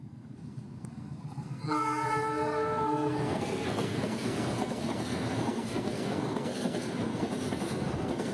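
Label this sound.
passenger train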